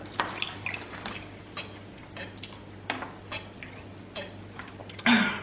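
People drinking water from plastic bottles: gulps and swallows with scattered small clicks and crinkles of the bottles. A louder short sound comes about five seconds in.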